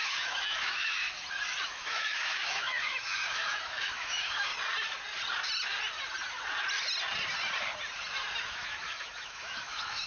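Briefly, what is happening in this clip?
A large mixed flock of parrots, small parakeets and macaws, calling all at once in a continuous shrill screeching chorus.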